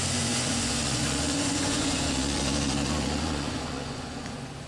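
A box delivery truck's engine driving along the street, growing louder to a peak partway through and then fading away as it leaves.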